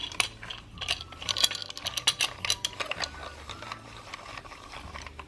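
Plastic Play-Doh crinkle-cut fry cutter with its blade spun by hand, a run of uneven ratcheting plastic clicks from the turning mechanism.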